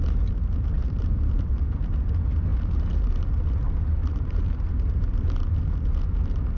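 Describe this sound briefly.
Steady low road and engine rumble of a car, heard from inside the cabin as it drives a narrow rural road, with many small scattered clicks and rattles.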